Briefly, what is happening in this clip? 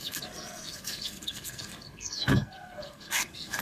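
A knife cutting the thick, mature lower leaves off aloe vera plants.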